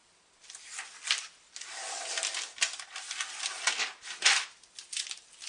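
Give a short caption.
Blue painter's tape being peeled off the edges of a Cricut cutting mat: a series of raspy tearing rips of differing length.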